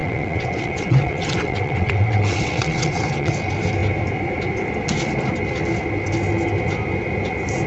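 Aluminium-foil paper crinkling and rustling as hands smooth it and fold and crease its bottom edge, with a single knock about half a second in. A steady high whine runs underneath.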